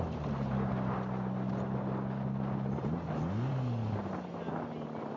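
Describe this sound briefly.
Trials car engine revving up and down under load as the car claws up a muddy grass slope.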